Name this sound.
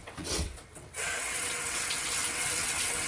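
sink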